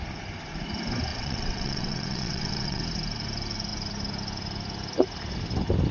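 A forklift engine idling steadily with a low hum. A sharp click sounds about three-quarters of the way through, followed by a softer knock.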